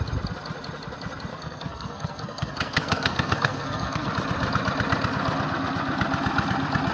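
Small tractor's engine running as it drives pulling a disc plough. The engine gets louder about two and a half seconds in, with a fast, even pulsing.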